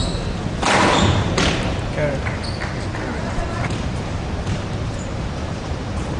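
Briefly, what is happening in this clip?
A squash rally on a glass court.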